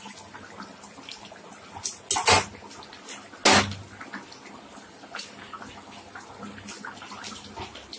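Cooking utensil working in a pan of frying chicken: scattered small clicks and scrapes, with two sharp knocks about two and a half seconds in and a louder single knock near four seconds.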